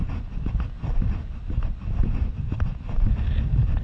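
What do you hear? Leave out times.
Wind buffeting an action camera's microphone on an exposed coast: a low, irregular rumble that rises and falls with the gusts.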